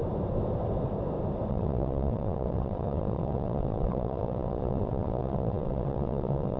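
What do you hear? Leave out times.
Waterfall: falling water making a steady, unbroken deep rush, heaviest in the low range.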